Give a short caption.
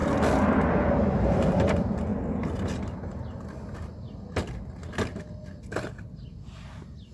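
Wire metal tongs clicking, scraping and knocking against small tin cans as one can is gripped, lifted, tipped and set down again, in scattered light clicks and knocks.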